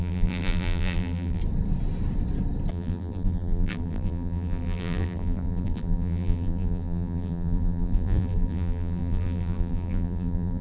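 Steady low rumble of a car idling, heard from inside the cabin, with a few faint clicks and mouth sounds from eating.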